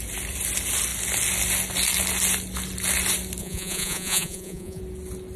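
Rustling and crinkling of handling noise as a fishing rod is swung to cast, with one sharp, louder swish about one and a half seconds in.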